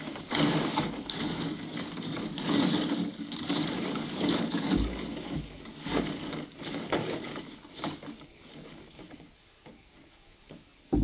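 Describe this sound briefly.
Plastic ball-pit balls rattling and clattering against each other and the plastic kiddie pool as a puppy climbs in and digs through them, in two long spells with a lull between.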